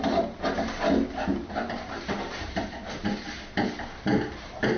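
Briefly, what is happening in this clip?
Hand screwdriver turning the screw that locks a sink waste plug fitting together in a stainless steel sink.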